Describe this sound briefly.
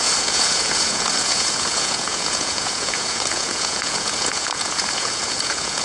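Crackling and rustling of footsteps through dry leaf litter, with scattered sharp ticks.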